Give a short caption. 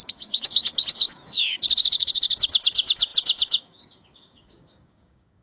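Goldfinch × canary mule singing. Soft scattered chirps give way to two loud bursts of quick, high, twittering notes.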